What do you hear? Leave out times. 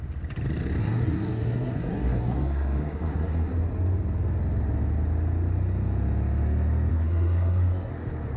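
Honda Monkey 125's single-cylinder four-stroke engine idling at a standstill.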